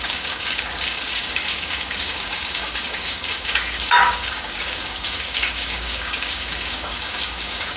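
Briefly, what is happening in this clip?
Hands rubbing and crumbling wheat flour with ghee in a steel mixing bowl: a steady, crackly rustle.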